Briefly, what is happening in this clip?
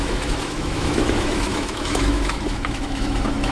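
Engine of a rock-crawling 4x4 truck working at low revs, its pitch rising and falling as it climbs over boulders, under a heavy low rumble. Sharp clicks and knocks are heard now and then.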